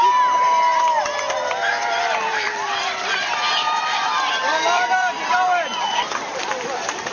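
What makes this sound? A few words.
starting pistol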